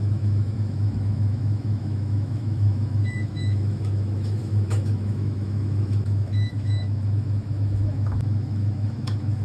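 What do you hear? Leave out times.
Steady low machine hum of running kitchen equipment.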